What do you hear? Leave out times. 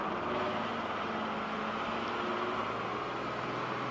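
Dresser wheel loader's diesel engine running as the machine drives along, its pitch rising and falling.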